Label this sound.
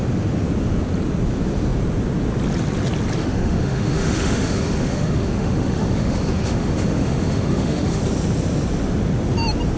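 metal detector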